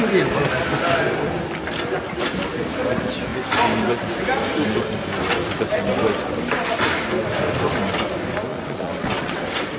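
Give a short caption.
Foosball table in play: the ball and rods give sharp clicks and knocks in quick irregular runs as the ball is struck by the player figures and hits the table walls.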